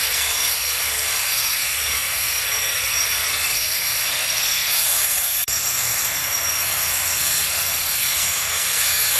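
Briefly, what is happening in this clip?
Cordless drill running at a steady high whine, spinning a small round brush attachment that scrubs across wooden deck boards to sand off the weathered surface.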